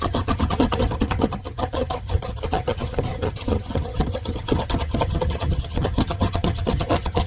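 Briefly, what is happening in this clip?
Continuous scratchy scraping and rubbing of dry clay being worked by hand.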